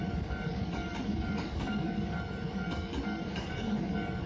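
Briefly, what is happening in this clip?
Hankyu electric train passing over a level crossing, its wheels rumbling and clattering on the rails. Over it, the crossing's warning bell rings continuously.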